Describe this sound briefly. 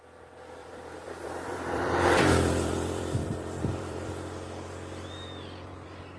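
Small single-cylinder Honda Biz 105 motorcycle riding up, passing close by and fading away down the road.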